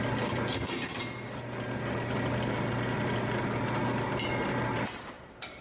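Drill press running with its bit cutting into a metal Picatinny-rail scope riser: a steady motor hum with a few sharp metallic clicks about half a second in. The hum cuts off suddenly about four and a half seconds in, followed by a single sharp click.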